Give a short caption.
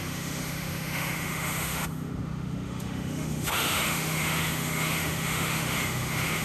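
Gas-engine pressure washer running steadily with the hiss of its high-pressure spray.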